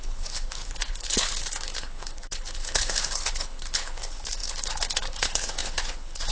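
Foil wrapper of a 2022 Topps Chrome baseball card pack crinkling as it is torn open by hand, a quick run of crackles throughout.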